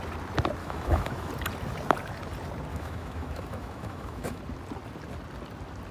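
Steady rain with wet sloshing and a few sharp taps in the first couple of seconds, as a hand gropes in a waterlogged crab burrow.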